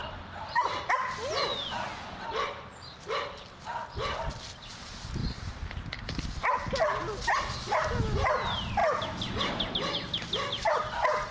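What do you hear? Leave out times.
Dogs barking excitedly in play: short sharp barks in quick runs, with a few higher yips and falling yelps.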